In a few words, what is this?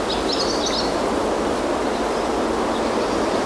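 wind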